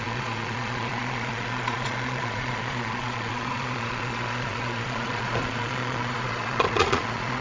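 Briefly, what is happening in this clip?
A steady motor hum with a hiss, like a kitchen fan, runs throughout.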